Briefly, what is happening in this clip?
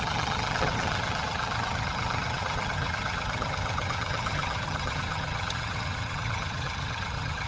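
Ford 3000 tractor's three-cylinder engine running steadily under load as it pulls a plough, with a heavy low rumble of wind on the microphone underneath.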